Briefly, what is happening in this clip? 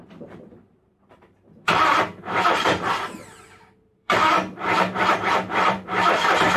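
1977 Ford XC Falcon's 351 Cleveland V8 with a 750 Holley carburettor cranked over by the starter in two spells.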